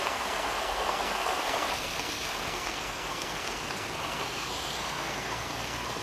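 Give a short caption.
Heavy tropical downpour pouring onto a wet road, a steady, dense hiss of rain.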